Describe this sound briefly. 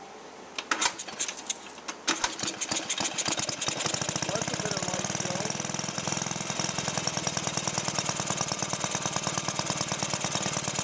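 Cast-iron Briggs & Stratton single-cylinder four-stroke engine with a glass see-through head.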